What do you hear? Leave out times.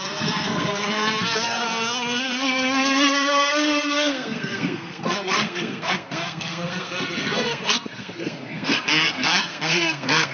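Small two-stroke gas engine of a 1/5-scale RC short course truck racing around a dirt track, revving up and easing off again and again with the throttle.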